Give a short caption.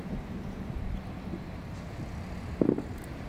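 Distant fireworks bangs.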